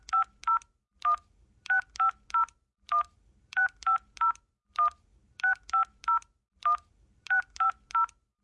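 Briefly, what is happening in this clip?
Touch-tone telephone keypad dialing: quick runs of about six two-tone beeps.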